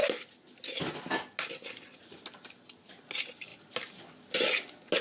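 Spaghetti-and-egg mixture being scraped out of a mixing bowl into a glass baking dish: several sharp clinks and knocks of utensil, bowl and dish, with a couple of longer scrapes between.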